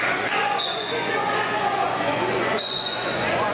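Two short, high whistle blasts, the second one longer, about two seconds apart, typical of a referee's whistle, over the steady chatter of a crowd in a large gym hall. A few dull thuds from the wrestling mat.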